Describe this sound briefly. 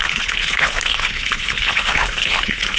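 Fish frying in hot oil: a steady sizzle with many small crackles and pops.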